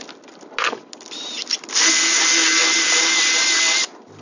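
A small electric power tool runs at a steady pitch for about two seconds, then cuts off. Before it come a few light clicks and a sharp knock.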